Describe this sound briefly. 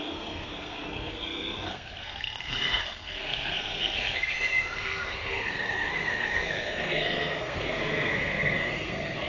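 Handheld electric rotary polisher running with its buffing pad pressed against a car's painted body panel during a cut-and-polish. Its steady whirring motor rises and falls in loudness as the pad is pressed and moved.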